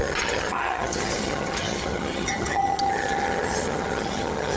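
Table clatter of pani puri being filled, with a metal spoon clinking against a glass bowl; a little under three seconds in, one clink rings on as a clear tone for about a second.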